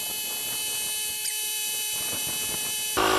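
Ryobi 18V cordless tire inflator running steadily with a whining hum, pumping a car tire up past 45 psi. A little over two and a half seconds in, a much louder, deeper machine hum starts abruptly.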